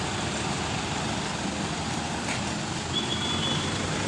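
Toyota Fortuner SUV driving past close by, a steady engine and road noise without breaks.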